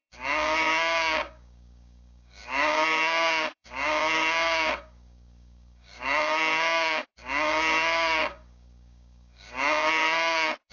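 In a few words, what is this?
cow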